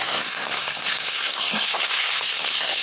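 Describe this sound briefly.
Hot oil sizzling and crackling in a wok as a whole climbing perch fries, with a metal spatula scraping the pan as the fish is turned.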